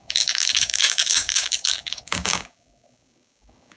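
Astrology dice rattling and clattering on a table: a quick run of clicks for about a second and a half, then a short clatter as they come to rest.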